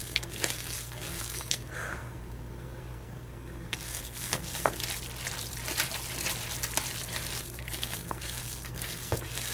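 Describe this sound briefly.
Bare hands kneading and squeezing a raw ground-beef meatloaf mixture in a bowl: faint, irregular small clicks and rustles.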